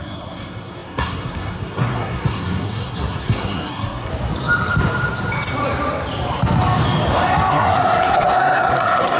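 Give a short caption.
Indoor volleyball play in a large, echoing gym.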